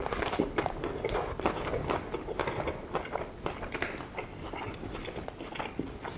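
A person chewing a mouthful of chicken bacon ranch salad on iceberg lettuce: a rapid run of crisp crunches, fewer toward the end.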